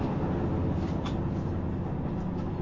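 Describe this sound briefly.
Steady rumble of a train running, heard from inside the passenger car.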